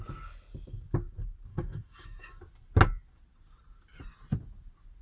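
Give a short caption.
A solar charge controller being fitted onto a wooden wall panel over its mounting screws: about six separate knocks of the unit against the wood.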